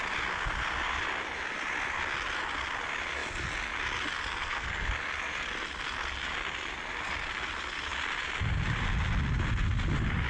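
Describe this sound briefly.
Steady rushing noise of a bicycle ride outdoors in winter, with wind buffeting the microphone in low gusts.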